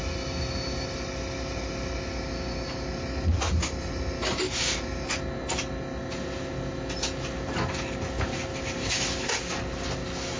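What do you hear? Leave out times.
Electric train's driver's cab, heard from inside while moving slowly: a steady electrical hum with a low rumble.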